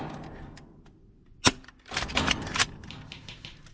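Airsoft gunfire: a single sharp crack about one and a half seconds in, then a quick cluster of clicks and cracks, with fainter ticks around them.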